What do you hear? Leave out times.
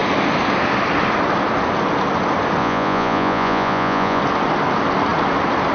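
Heavy rain: a steady, even hiss.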